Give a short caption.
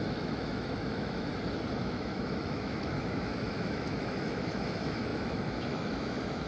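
Steady rushing noise of wind buffeting the microphone over fast-flowing floodwater.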